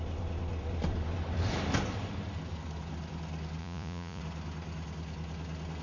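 Cadillac Coupe DeVille's V8 engine idling steadily, with a brief louder burst about one and a half seconds in.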